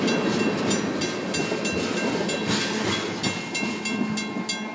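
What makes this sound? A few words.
crossing bell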